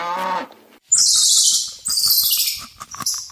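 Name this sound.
animals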